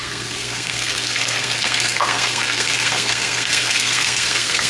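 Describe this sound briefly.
Raw shrimp sizzling in hot oil in a cast-iron skillet with onions.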